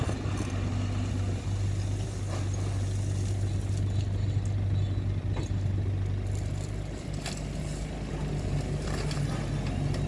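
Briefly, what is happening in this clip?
Doosan mini excavator at work loading sand into a dump truck.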